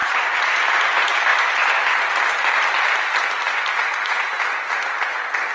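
Audience applauding, many hands clapping at once. The applause starts abruptly, stays full for several seconds, then thins and dies away near the end.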